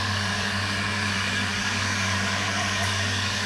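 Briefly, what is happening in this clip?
Electric heat gun blowing steadily, its fan running with a low hum, as it melts wax on a smoke-fired clay pot.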